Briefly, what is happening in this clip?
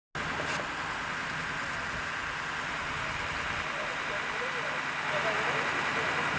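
A vehicle engine idling steadily.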